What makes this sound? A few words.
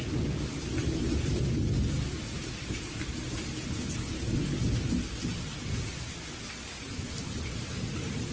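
thunderstorm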